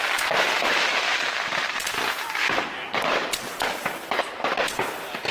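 Consumer fireworks going off: an irregular string of sharp pops and cracks, several close together, over a hiss that fades out about halfway through.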